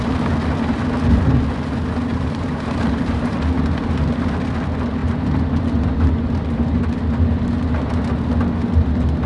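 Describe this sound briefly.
Rain falling on a moving car, with a steady low rumble from the car and its tyres on the wet road under the hiss of the rain.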